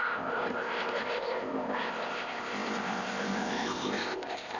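Alpine A110 rally car's rear-mounted four-cylinder engine at high revs as the car comes up the road and passes close by, the engine note holding steady and strong. The hiss above it fades about four seconds in as the car goes past.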